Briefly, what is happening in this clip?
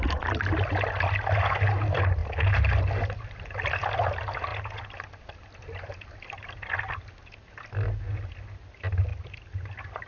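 Water sloshing and lapping against a longboard surfboard, heard from a camera on its nose.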